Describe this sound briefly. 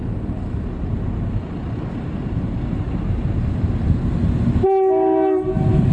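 A train rumbles in the distance.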